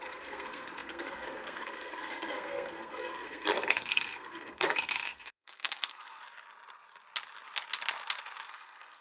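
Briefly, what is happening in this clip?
Marbles running through marble-run tracks. Glass marbles knock and rattle on wooden blocks in short spells.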